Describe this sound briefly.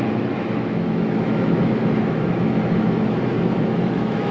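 Tractor engine running under load while pulling a chisel plow through the ground, heard inside the cab.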